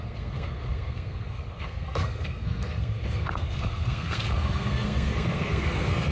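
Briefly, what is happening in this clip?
Volvo side-loader garbage truck's diesel engine running steadily.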